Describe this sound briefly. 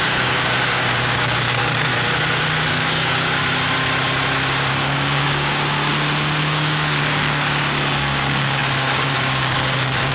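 Triumph Thruxton's air-cooled parallel-twin engine pulling around a racetrack, its note slowly rising and falling with the throttle through the corners, under a steady rush of wind and road noise on the onboard microphone.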